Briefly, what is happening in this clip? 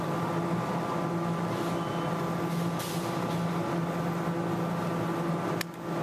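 Steady electrical hum of a Sega UFO Catcher claw machine as its claw works over the prizes.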